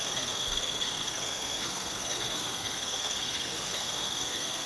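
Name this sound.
insects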